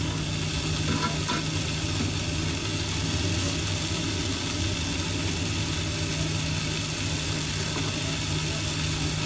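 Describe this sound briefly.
Mizuna and chirimen jako (tiny dried sardines) sizzling as they are stir-fried in a frying pan, over a steady low hum. A few sharp clicks of a utensil against the pan break through the sizzle.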